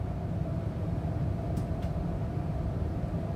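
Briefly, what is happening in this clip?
Steady drone of a ship's diesel generators running, heard in the engine control room, with a constant hum over it and a few faint clicks. The just-started No.3 generator, a six-cylinder engine at about 900 rpm, is warming up unloaded before being put on load.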